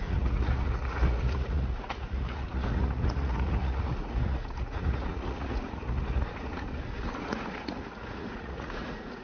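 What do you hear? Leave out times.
Wind buffeting a helmet-mounted action camera's microphone while a mountain bike rolls down a forest trail, its tyres rumbling over the dirt with occasional knocks and rattles.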